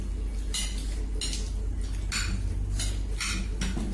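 Eating utensils clinking and scraping against a dish about five times, in short separate strokes over a faint steady low hum.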